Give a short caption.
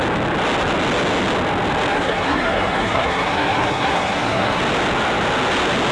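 Loud, unbroken wind rushing over the microphone of a camera on a moving bicycle.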